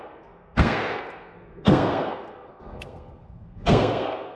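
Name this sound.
revolver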